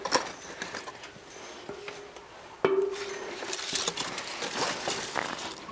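Footsteps and irregular knocks of someone climbing up to an upper floor, with a squeaky creak lasting about a second near the middle.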